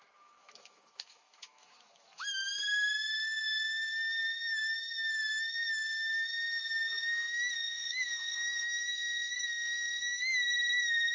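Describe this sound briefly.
Small high-speed handheld rotary tool polishing an aluminum truck wheel rim, running with a steady high-pitched whine.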